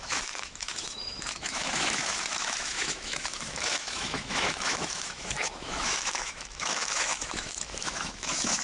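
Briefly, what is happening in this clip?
Dry bamboo leaf litter crunching and rustling under footsteps and hands, an uneven run of crackles throughout.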